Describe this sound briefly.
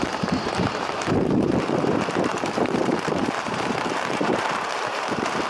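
Heavy rain crackling and pattering close to the microphone, with irregular gusts buffeting it.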